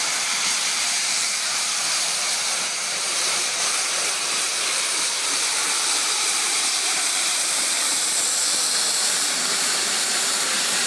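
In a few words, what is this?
steam train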